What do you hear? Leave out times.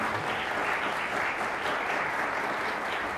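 Audience applauding: a brief hush.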